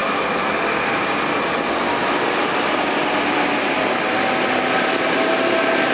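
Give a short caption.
Large Fendt tractors towing trailed farm machinery, Pöttinger forage wagons and a Claas rotary rake, driving past one after another at road speed. Their engines and big tyres make a steady, loud noise on the asphalt.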